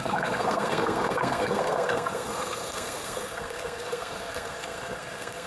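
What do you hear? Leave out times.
Scuba diver breathing through a regulator underwater.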